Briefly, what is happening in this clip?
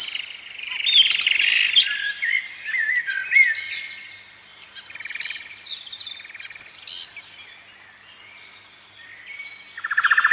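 Birdsong: several birds chirping and singing over one another, with many quick rising and falling whistled notes in bouts that swell and fade.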